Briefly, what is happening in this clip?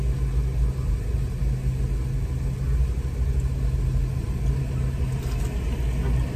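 Steady low hum of a car's engine idling, heard from inside the cabin, with a few faint clicks.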